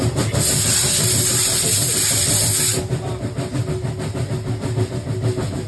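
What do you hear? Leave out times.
Narrow-gauge steam train running, heard from an open carriage window: a steady rumble of the carriage on the track with a constant hum.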